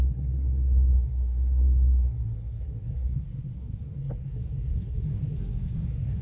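Chrysler 300's engine and road rumble heard inside the cabin while driving. A deep low rumble eases off about two and a half seconds in, leaving a steady engine hum.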